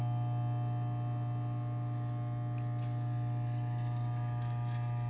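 Vibratory parts-feeder bowl running, its electromagnetic drive giving a loud, steady hum. A few faint clicks come in the second half.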